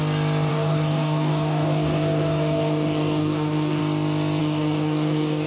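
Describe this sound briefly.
First-generation Chevrolet Equinox V6 engine held at wide-open throttle by a pole jammed on the pedal, running at steady high revs. It is being run flat out deliberately to blow it up.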